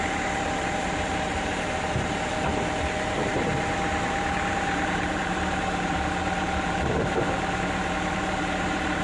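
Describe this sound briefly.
Band sawmill running while sawing a teak log, the motor's sound varying under the cut.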